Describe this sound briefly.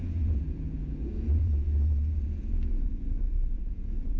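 Off-road vehicle's engine revving under load with a heavy low rumble, its pitch rising and falling as it works through deep mud.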